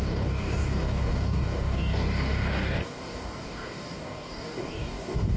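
Outdoor bush ambience: faint bird and insect chirping over a steady low rumble that cuts off suddenly about two and a half seconds in. A couple of low rumbling surges come near the end.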